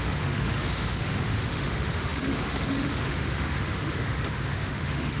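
Steady outdoor street background noise: a constant low rumble with an even hiss above it, as of road traffic.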